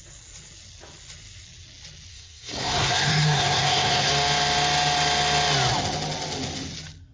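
A 1x30 knife-sharpening belt grinder's variable-speed electric motor starts about two and a half seconds in and spins up to a steady whine at its top speed of about 4500 RPM. It runs for about three seconds, then winds down with a falling pitch and stops shortly before the end.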